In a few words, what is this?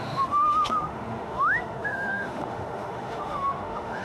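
whistling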